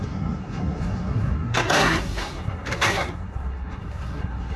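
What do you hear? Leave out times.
Flatbed trailer strap winches and strap hardware clicking and clanking in scattered clusters as a wide cargo strap is worked through them by hand. A steady low engine rumble runs underneath.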